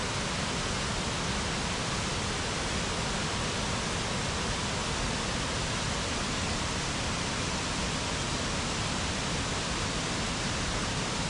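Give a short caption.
Waterfall pouring with a steady, unbroken rush of falling water.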